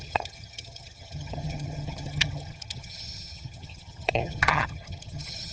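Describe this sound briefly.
Underwater water noise.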